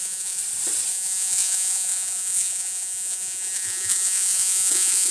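Washed moong dal roasting in hot desi ghee in a pan, sizzling steadily with a few faint clicks, the sizzle getting louder about three and a half seconds in. This 'chhan chhan' sizzle lasts until the dal is roasted, so it means the dal is not yet done.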